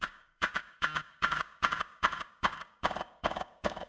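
A Phase Plant sampler patch playing a hi-hat sample retriggered at random start points and lengths: short glitchy ticks at about four or five a second, unevenly spaced. They run through distortion, compression, delay and reverb, and a resonant high-Q filter, swept slowly by an LFO, gives them a sweeping, hollow colour.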